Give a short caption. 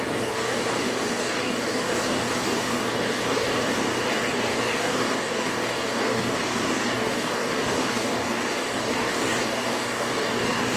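Toolpost grinder running on a lathe, its belt-driven wheel grinding the hardened jaws of a spinning three-jaw chuck from the inside to true up jaws that had become bell-mouthed. A steady machine noise with a low hum and several steady high tones.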